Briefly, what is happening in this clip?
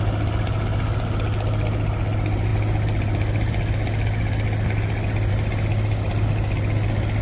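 Heavy construction vehicle's diesel engine running steadily at a constant speed, an even low drone that does not change.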